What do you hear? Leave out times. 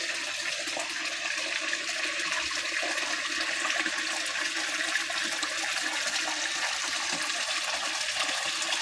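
Small garden-pond waterfall: water spilling steadily over rocks into the pond, a continuous splashing trickle that grows gradually louder.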